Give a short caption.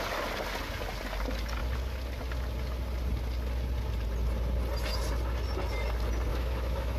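Heavy diesel earthmoving machinery running with a low steady drone.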